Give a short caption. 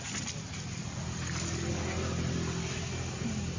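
A steady low engine hum.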